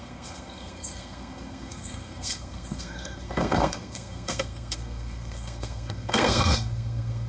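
Refrigerator door pulled open with a short, loud noise just before four seconds in. A longer, louder clatter follows about six and a half seconds in as things inside the fridge are handled. A steady low hum sits underneath the second half.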